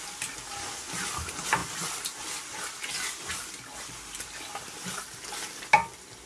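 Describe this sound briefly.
Wooden spoon stirring a thick tomato and pepper base frying in oil in an aluminium pot: soft wet stirring sounds.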